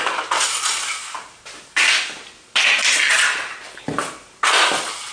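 A woman coughing in four separate short fits with pauses between them.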